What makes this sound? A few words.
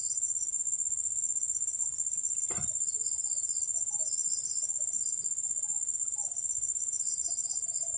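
insects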